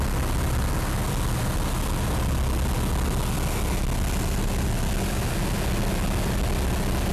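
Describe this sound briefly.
Steady drone of a Cessna 172's piston engine and propeller in flight, heard inside the cabin with a constant rush of air noise over it.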